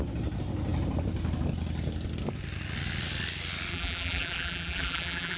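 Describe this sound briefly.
Electric sheep-shearing handpiece running steadily as it cuts through the fleece, a continuous hissing buzz.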